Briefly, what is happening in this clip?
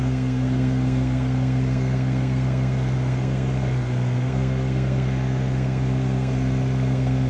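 Kubota KX016-4 mini excavator's three-cylinder diesel engine running at working speed, its note stepping up and down as the hydraulics are worked.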